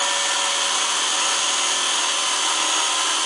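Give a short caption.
Ryobi circular saw with an abrasive cutoff wheel grinding through a steel channel, running with a steady high whine.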